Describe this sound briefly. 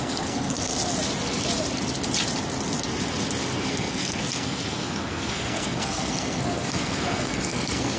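Garden hose running.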